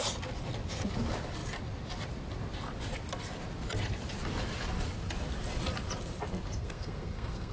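A small dog sniffing and stepping about in dirt between wooden boards: scattered light clicks and scuffs, one sharper click about halfway through, over a steady low rumble.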